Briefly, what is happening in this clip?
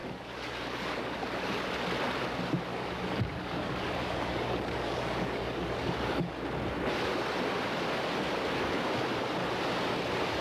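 Steady rush of the Deschutes River's current flowing around wading anglers, with wind noise on the microphone. It grows gradually louder, over a faint low hum.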